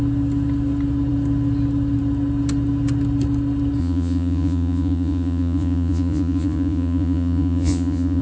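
A steady low hum runs throughout, with a few faint metallic clicks from a socket on an extension turning the clutch pressure-plate bolts by hand; one sharper click comes near the end.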